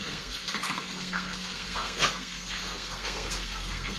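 Running water: a steady splashing hiss with scattered small clicks and knocks.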